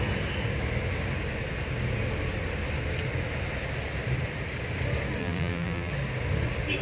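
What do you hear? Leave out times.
Jeepney engine running, heard from inside the open passenger cabin, with road traffic around it.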